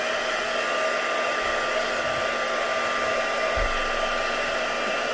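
Craft heat tool blowing hot air steadily with a constant motor whine, drying a freshly sprayed, still-wet distress oxide ink background.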